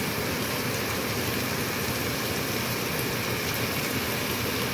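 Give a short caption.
Chicken breast with sliced green bell pepper and onion sizzling steadily in sesame oil in a pan.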